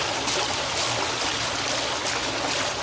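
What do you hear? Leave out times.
Bowl fountain's bubbler jet splashing and trickling steadily.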